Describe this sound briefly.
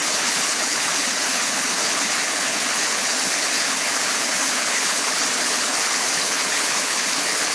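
Waterfall pouring down a narrow rock cleft into a rocky pool: a steady rushing hiss.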